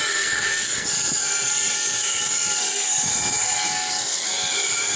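Electric shaver buzzing steadily as it shaves off a man's beard.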